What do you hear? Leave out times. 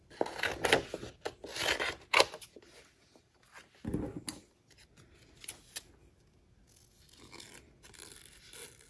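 Scissors making short, irregular snips through thin magazine paper, cutting out small scalloped shapes.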